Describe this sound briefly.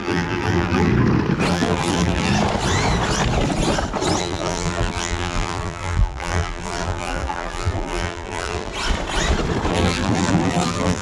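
Battery-powered radio-controlled car being driven over rough ground, its motor and tyres rattling and crackling and rising and falling in level.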